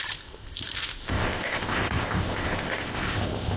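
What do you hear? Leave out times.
Hands in clear plastic gloves rubbing and massaging wet skin and hair: irregular soft crackles, clicks and squishes.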